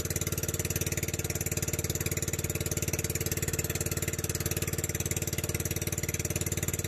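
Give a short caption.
Engine of a motorized outrigger boat running steadily at cruising speed, a constant drone with a hiss of water and wind over it.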